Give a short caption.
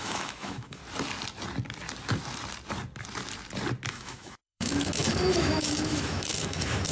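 Hands squeezing and pulling sticky slime, a dense run of wet crackling and popping.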